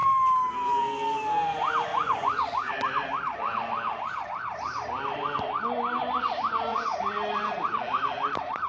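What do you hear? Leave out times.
Police sirens: slow rising and falling wails.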